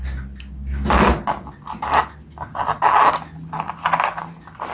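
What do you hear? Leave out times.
3D-printed plastic parts of a wind-up car's gear train being handled and fitted together: scattered light clicks and knocks.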